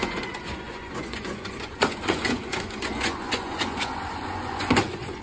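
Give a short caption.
Automated side-loader garbage truck, natural-gas powered, working curbside pickup: its engine runs and revs while the hydraulic arm grabs, lifts and dumps the carts.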